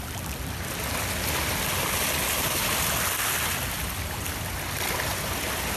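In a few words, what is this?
waves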